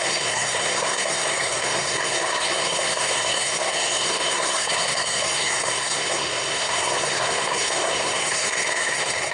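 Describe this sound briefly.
An old electric wire wheel running, its wire brush scouring a wheel rim clean: a steady harsh scraping hiss over the motor's hum.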